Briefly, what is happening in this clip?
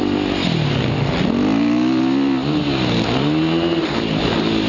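Motocross dirt bike engine running hard at close range, revving up and down with the throttle.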